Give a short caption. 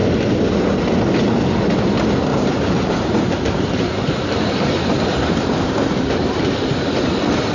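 Diesel-hauled passenger train rolling past close by: a steady rumble with the clickety-clack of steel wheels over the rail joints.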